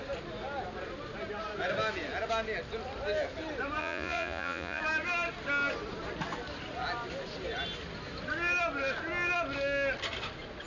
Bab El Jazira, Tunis, Tunesien - tunis, friday market at mosquee sidi el bechir
At the crowded open air friday street market. The sound of a strawberry fruit trader calling out. Overall the sound of people walking around, talking and shopping plus the traffic noise.
international city scapes - social ambiences and topographic field recordings
Tunis, Tunisia, 5 May